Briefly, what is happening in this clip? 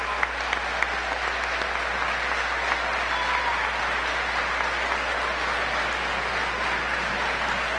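A large audience applauding and cheering.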